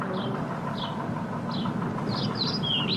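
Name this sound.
bird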